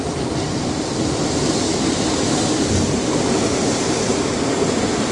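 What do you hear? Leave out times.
Ocean surf breaking on a rocky shoreline and washing through the rocks: a steady rush of foam that swells as waves come in.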